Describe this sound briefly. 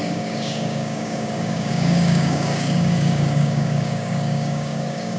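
Steady electrical hum and room noise.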